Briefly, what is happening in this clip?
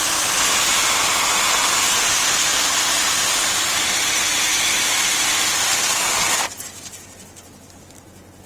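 10-inch battery-powered chainsaw cutting into a tree trunk.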